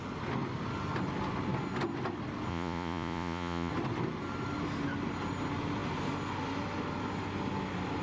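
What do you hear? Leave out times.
Volvo EC210B excavator's diesel engine and hydraulics working steadily as it digs frozen dirt and loads it into a dump truck, with clunks and thuds of dirt and rocks dropping into the truck's bed.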